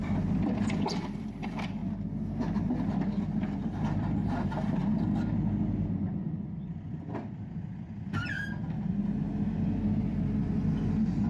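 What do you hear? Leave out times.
Hidromek K4 backhoe loader's diesel engine working under load.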